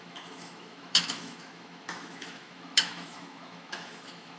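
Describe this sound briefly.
Steel ice-cream spatulas striking a metal cold plate while rolled ice cream is chopped and worked.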